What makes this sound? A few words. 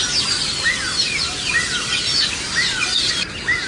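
animal calls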